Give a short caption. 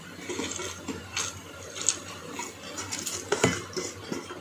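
Fingers scraping and tapping against a stainless steel bowl while eating by hand, with soft chewing: scattered light clicks and scrapes at irregular intervals.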